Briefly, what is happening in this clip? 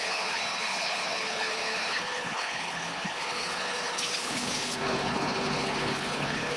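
Trim-router spindle of a DIY CNC router running and an end mill cutting aluminum plate in a contour pass: a steady high whine over cutting noise, stepping in pitch now and then.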